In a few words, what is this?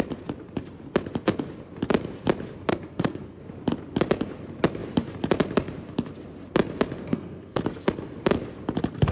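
fireworks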